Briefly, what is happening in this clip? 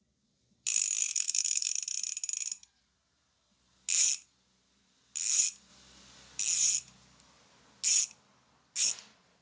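Maxzone Stroke 1.0 rear bicycle hub's three-pawl freehub turned by hand, its pawls clicking so fast they blend into a loud, high ratcheting buzz.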